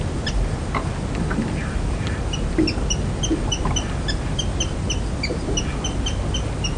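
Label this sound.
bird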